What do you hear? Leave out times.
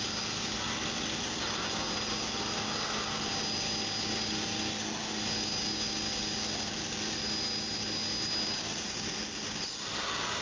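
High-frequency welded pipe mill running: a loud, steady machine noise with a constant low hum and a thin high-pitched whine above it.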